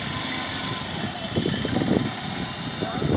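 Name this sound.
motorcycle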